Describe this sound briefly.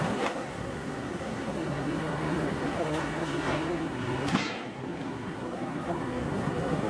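Factory machinery at a hydraulic sink press running: a loud, steady hum with several steady tones and scattered metal clanks.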